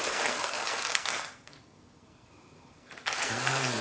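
Hand-cranked coffee mill grinding coffee beans on a coarse setting: a steady crunching rasp from the burrs. It stops for about a second and a half midway, then starts again near the end.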